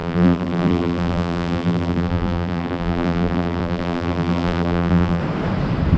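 Sea surf washing on the shore, a steady rush, with wind buffeting the microphone and a brief thump near the end.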